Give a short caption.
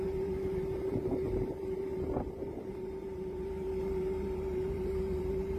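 Boat engine running steadily, a constant hum over a low rumble, with wind on the microphone.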